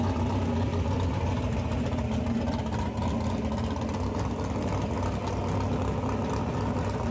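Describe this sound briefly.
Engine of an early-1960s Chevy II station wagon drag car idling loudly and steadily while the car creeps through the water box, with no hard revving.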